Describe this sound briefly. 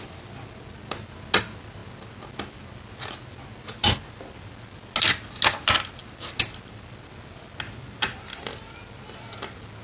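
Scattered sharp clicks and knocks of plastic playset pieces being handled and set down, about a dozen spread unevenly.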